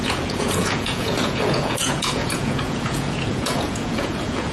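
Close-miked eating of king crab and shrimp: quiet chewing with soft, irregular wet mouth clicks and smacks, a few of them sharper.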